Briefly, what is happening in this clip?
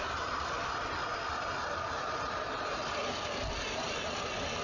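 ION battery-powered electric ice auger drilling through lake ice: a steady motor whine with the churn of the blade cutting.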